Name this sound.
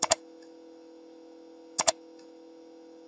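computer mouse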